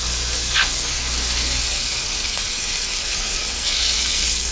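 Steaks and scrambled eggs frying in hot pans, a steady sizzling hiss. There is a brief sharp click about a second in and a fainter one midway.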